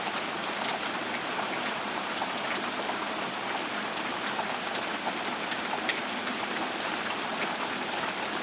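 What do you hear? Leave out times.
Steady downpour of rain, an even hiss with scattered sharp drop ticks.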